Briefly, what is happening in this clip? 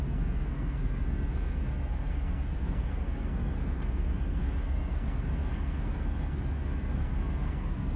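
Steady engine drone and tyre noise heard inside the cabin of an older off-road vehicle driving along a gravel track.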